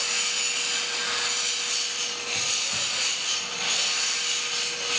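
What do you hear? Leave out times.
Steel grill grates and racks being handled in a custom barbecue pit: metal scraping and sliding, with a few sharp clanks, over a steady hum.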